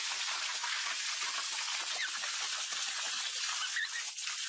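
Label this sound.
splashing water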